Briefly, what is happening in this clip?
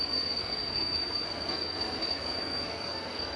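Romanian diesel locomotive bringing a passenger train into the station and slowing to a stop.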